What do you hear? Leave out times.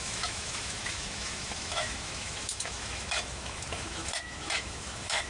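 Mushrooms and onion wedges sizzling in oil in a cast iron skillet, with a few sharp clicks of tongs stirring them against the pan.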